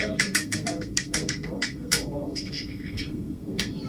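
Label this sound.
cat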